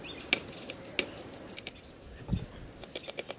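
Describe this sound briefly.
Pincers tapping the back of a knife whose point rests on an ostrich eggshell, chipping a small hole.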